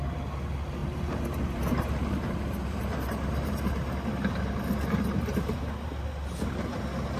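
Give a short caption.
2018 Kubota KX080-4a excavator's diesel engine running under hydraulic load as the machine swings its upper structure round and works the boom, arm and bucket. A steady low drone.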